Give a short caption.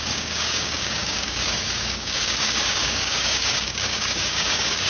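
Heavy rain pelting a car's roof and windshield, heard from inside the cabin as a dense, steady hiss, with a low drone from the moving vehicle underneath.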